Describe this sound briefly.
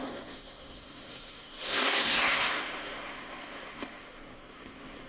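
Firework rocket: its fuse hisses.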